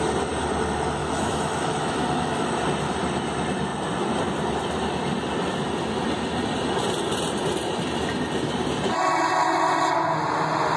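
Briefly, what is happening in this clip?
A WDP4B EMD diesel locomotive and its Shatabdi Express coaches passing at speed: a steady rumble with wheels clattering over the rail joints.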